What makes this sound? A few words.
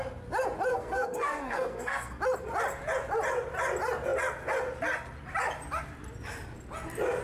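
dog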